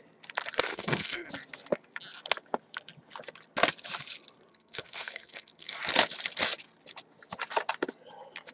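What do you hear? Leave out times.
Plastic wrap crackling and tearing and cardboard scraping as a sealed box of Topps Strata baseball cards is unwrapped and its lid opened: a run of irregular crinkles, scrapes and clicks.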